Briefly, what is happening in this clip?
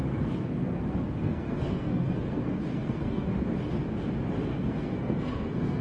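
Moskva 81-765 metro car under way, heard from inside the passenger saloon: a steady, dense rolling rumble of wheels on rail.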